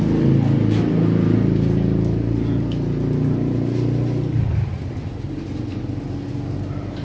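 A motor vehicle's engine running steadily with a low hum. It drops to a quieter level a little before four and a half seconds in.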